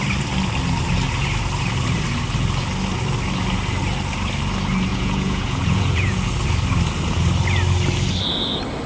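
Water trickling steadily at a garden pond, with two short bird chirps in the second half; the trickle cuts off suddenly shortly before the end.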